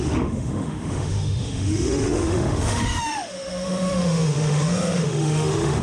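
Racing quadcopter's four brushless motors (Emax RS2205 2300 kV spinning 5-inch props) whining in flight, the pitch rising sharply about two and a half seconds in and then wavering up and down with the throttle, over a low rumble.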